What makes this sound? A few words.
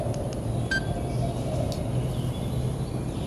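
outdoor ambience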